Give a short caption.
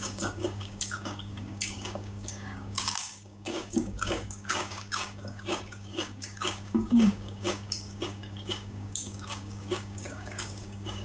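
A person chewing and crunching mouthfuls of stir-fried instant noodles with crisp raw vegetables (cucumber and salad leaves): a long run of small, irregular crunches and mouth clicks.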